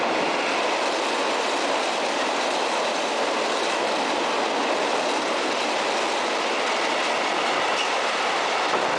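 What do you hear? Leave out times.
Covered goods wagons of a freight train rolling past at speed close by: a steady, loud rush of wheel and rail noise that holds at an even level throughout.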